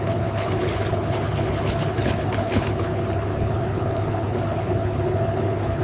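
A steady mechanical hum carrying a constant mid-pitched tone, with a few light clicks and a small knock near the middle from speakers and packing being handled.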